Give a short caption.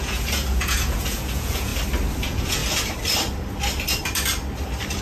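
Gloved hands handling and pleating dumpling wrappers: many small clicks, taps and rustles, with a metal spoon now and then scraping filling and tapping the bowl. A low hum runs underneath.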